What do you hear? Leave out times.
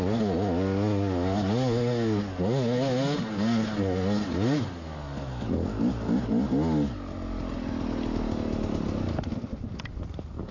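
KTM 250 EXC two-stroke enduro motorcycle engine running on a muddy trail ride.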